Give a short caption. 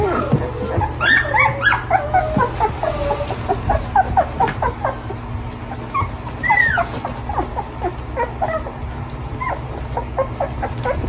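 A litter of young Australian Shepherd puppies whimpering and squeaking, with many short high-pitched cries overlapping.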